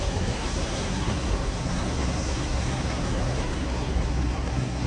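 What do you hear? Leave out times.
Wind and water slap against a small aluminium boat's hull, with a few clicks.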